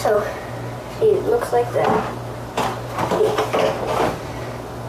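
Hard plastic toy figures handled and set down on a wooden cabinet shelf: several sharp knocks and clacks, the loudest a little before the middle and again later on, under mumbled speech.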